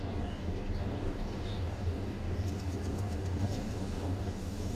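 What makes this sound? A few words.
train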